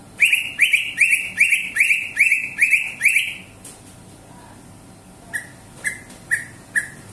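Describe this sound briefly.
A greater green leafbird (cucak ijo) singing.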